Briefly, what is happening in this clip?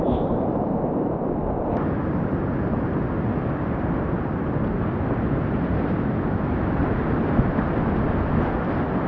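Upper Gauley River whitewater rapids rushing loudly around a kayak, heard from the boat.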